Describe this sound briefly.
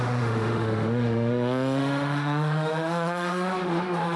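Rally car engine revving hard and backing off again and again as the car weaves through a cone slalom.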